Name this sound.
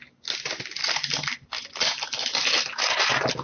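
card pack wrapper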